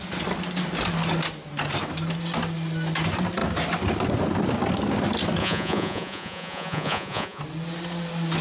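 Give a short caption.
Rear-loading garbage truck's cart lifter tipping wheeled plastic trash carts into the hopper: a steady mechanical hum that switches on and off several times.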